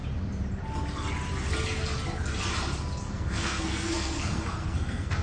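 Water running and splashing, as from a tap into a basin. It starts about half a second in and eases off near the end, over a steady low hum.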